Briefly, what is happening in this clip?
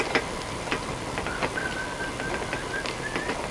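A bicycle being ridden along a paved road, giving off small irregular clicks and ticks.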